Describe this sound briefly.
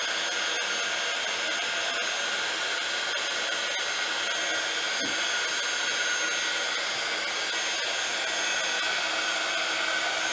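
Embossing heat gun running steadily, its fan blowing hot air with a high whirring tone, melting embossing powder on a stamped card.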